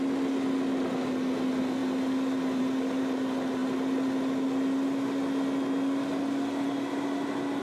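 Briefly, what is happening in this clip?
Electric food processor chopping mint, onion and garlic in olive oil into a paste.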